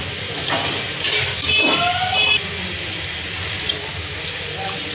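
A few metallic clinks, then water poured from a steel jug into an aluminium cooking pot of potato, pea and mince curry, a steady splashing pour.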